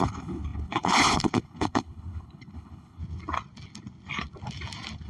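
A person drinking orange juice from a plastic bottle. A short rustle and a few sharp clicks of the bottle being handled come about a second in, then quieter swallowing sounds.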